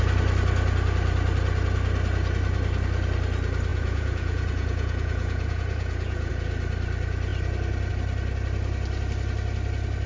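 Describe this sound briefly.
Tractor engine running steadily while pulling a ridging implement through dry soil, slowly fading as the tractor drives away.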